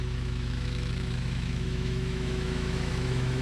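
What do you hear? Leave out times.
Toro GrandStand stand-on mower running steadily while mowing.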